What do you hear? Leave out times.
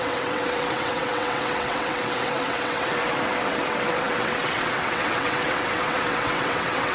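Shop vacuum running steadily with an even whine, its hose sucking over the carpet of a truck's footwell.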